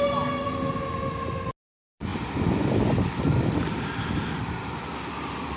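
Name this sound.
fire truck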